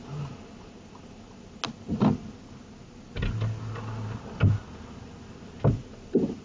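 A handful of sharp clicks and knocks inside a stopped car's cabin, with a brief low hum about three and a half seconds in.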